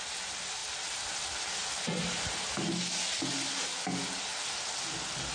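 Chopped onion, tomato and curry leaves sizzling in oil in a clay pot, a steady hiss. From about two seconds in, a wooden spatula scrapes against the pot in four quick stirring strokes.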